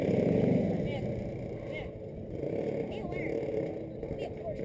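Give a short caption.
Racing kart engine idling steadily, with children's voices over it.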